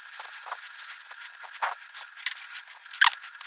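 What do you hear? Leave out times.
Shop towel rubbing and scraping old grease out of the bearing in a Monarch lathe's clutch pulley: a run of light scrapes and clicks.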